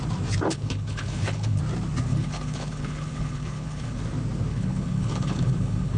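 Light clicks, taps and scrapes of a wooden stick working two-part epoxy glue on a galvanized metal sheet and dabbing it onto a lead plug, with one sharper tap about half a second in, over a steady low hum.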